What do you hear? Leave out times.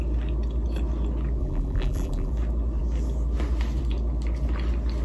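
Close-miked chewing of a mouthful of food.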